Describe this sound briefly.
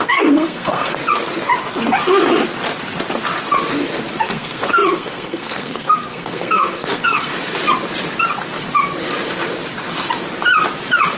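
Three-week-old pug puppies whimpering: a string of short, high squeaks, many falling in pitch.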